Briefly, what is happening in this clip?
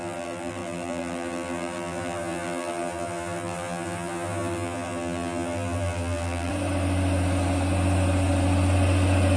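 Loaded Hino diesel truck approaching on a gravel road, its engine running steadily and growing louder.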